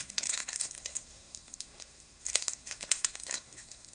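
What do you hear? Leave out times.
Foil wrapper of a Pokémon trading card booster pack crinkling in bursts as it is torn open and handled, with short pauses between.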